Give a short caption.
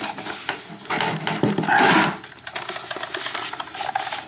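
Irregular clicks, knocks and short scrapes of hand tools and plastic model parts being handled and put down on a wooden workbench.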